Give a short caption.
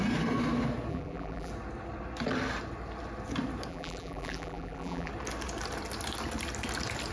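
Old electrolyte pouring and splashing out of the filler holes of an upturned 12 V lead-acid car battery into a plastic tub.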